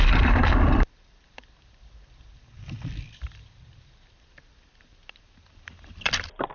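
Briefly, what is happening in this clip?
Lapierre X-Control 227 mountain bike descending a dirt trail, heard from a camera mounted on the bike: a loud rushing rumble of tyres on dirt and air over the microphone, with many sharp clicks and rattles from the bike over the rough ground.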